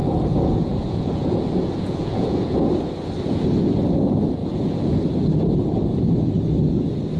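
Long rolling thunder, a low rumble that swells and fades a few times without a sharp crack, over steady rain.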